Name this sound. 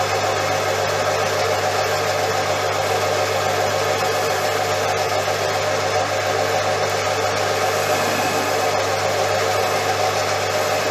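metal lathe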